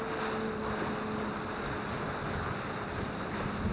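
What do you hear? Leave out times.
Motorboat running at speed: steady wind noise on the microphone and water rushing past the hull, over the low, even hum of the boat's 150 hp engine.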